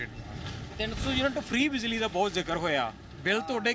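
Conversational speech inside a bus, over the low, steady rumble of the bus's engine, strongest in the first second or so.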